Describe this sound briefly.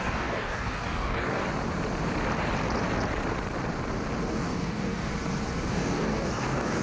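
Steady rush of wind over the microphone from riding at speed on a 2015 Yamaha FJ-09, with the motorcycle's three-cylinder engine running underneath.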